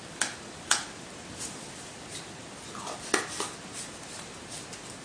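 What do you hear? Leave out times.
Scattered light clicks and taps of hand tools and small objects being picked up and set down on a workbench.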